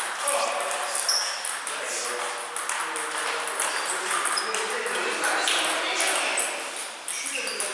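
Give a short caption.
A table tennis ball clicking now and then off paddles and the table, amid men's voices talking.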